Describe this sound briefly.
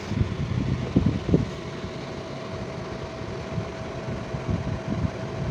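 Steady whirring of a running fan, with a faint steady tone underneath.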